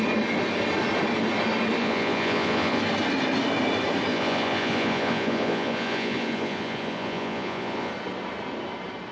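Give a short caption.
Passenger coaches of an Indian Railways express train, double-decker cars among them, rolling past at speed with a steady rumble of wheels on rail.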